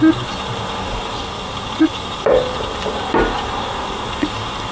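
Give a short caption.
Light clicks and knocks of tableware being handled.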